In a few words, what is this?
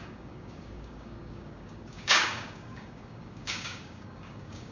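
adhesive tape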